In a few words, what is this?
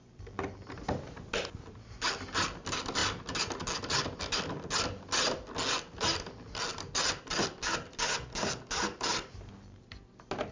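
ratchet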